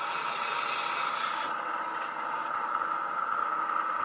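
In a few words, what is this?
drill press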